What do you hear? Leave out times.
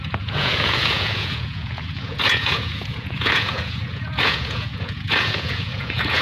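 A long-handled grass-cutting blade swung repeatedly through thick fodder grass.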